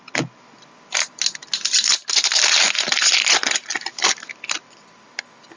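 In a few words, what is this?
card pack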